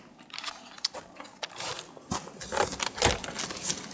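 Scattered small clicks and rattles, then a sharp knock about three seconds in and another just before the end, as the latch and handle of a shed's double door are worked open.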